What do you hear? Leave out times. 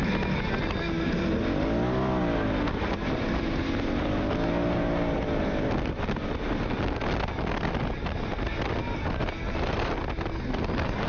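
Side-by-side UTV engine running while driving over sand dunes, its pitch rising and falling with the throttle several times, over a steady rush of wind and driving noise.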